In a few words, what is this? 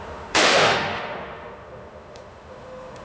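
gunshot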